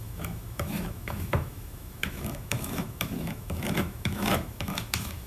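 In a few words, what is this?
fid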